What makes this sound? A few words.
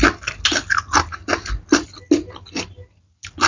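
chewing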